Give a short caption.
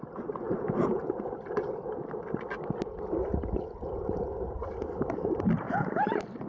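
Muffled underwater sound in a swimming pool as a Lagotto Romagnolo dog dives and paddles: steady gurgling water with scattered clicks and knocks.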